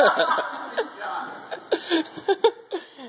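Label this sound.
laughter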